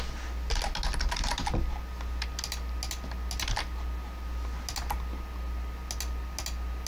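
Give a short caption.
Typing on a computer keyboard: irregular runs of keystroke clicks with short pauses, over a steady low hum.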